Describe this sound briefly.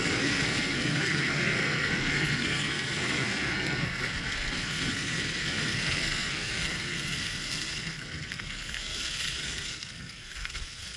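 Skis hissing and scraping over firm groomed snow during a fast descent, with wind rushing over the microphone.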